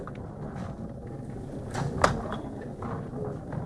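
Steel-tip darts striking a bristle dartboard: a few short, sharp knocks, the loudest about two seconds in, over the low murmur of a sports hall.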